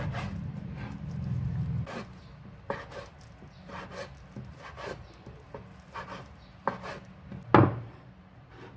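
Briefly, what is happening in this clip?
Kitchen knife slicing boiled pork belly on a wooden cutting board.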